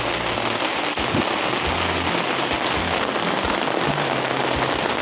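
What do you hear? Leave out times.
Rain falling steadily on a tarp.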